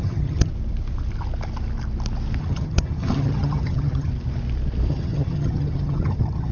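Wind buffeting the microphone aboard a small fishing boat at sea, a steady low rumble mixed with the sound of the boat and the water around it. A few sharp clicks stand out in the first half.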